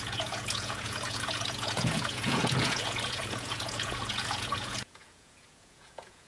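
Water trickling steadily in an outdoor terrapin tank, with a louder splash about two seconds in as a diamondback terrapin is let go into the water. The sound cuts off about four and a half seconds in to near silence.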